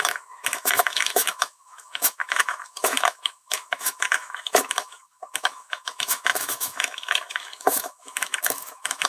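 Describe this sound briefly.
Close-up small handling sounds of SMD soldering: steel tweezers and a soldering iron tip tapping, clicking and scraping on a small circuit board. The clicks come irregularly and densely, in short clusters.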